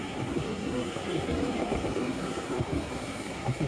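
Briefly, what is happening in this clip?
Mitteldeutsche Regiobahn multiple-unit train rolling past close by, with a steady rumble and a faint whine.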